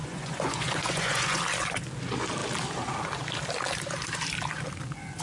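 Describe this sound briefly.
Hands crumbling and squeezing lumps of red dirt in a basin of muddy water: wet sloshing, squelching and dribbling, with many sharp little crackles as the soaked clumps break apart.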